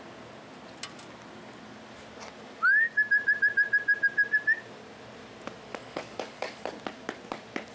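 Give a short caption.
A loud whistled trill: one rising note.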